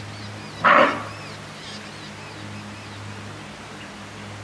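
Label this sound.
kudu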